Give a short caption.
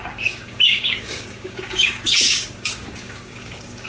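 Pet budgerigars giving short scattered chirps and squawks, around ten spread through the span.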